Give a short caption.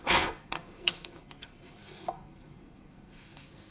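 Hand plane strokes on wood, cutting the recess for a boxwood boxing strip in a wooden plane body.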